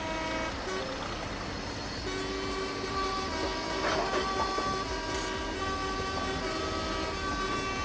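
A tune of held horn-like tones that step from pitch to pitch every half second or so, over a steady low rumble, with a brief noisy swell about four seconds in.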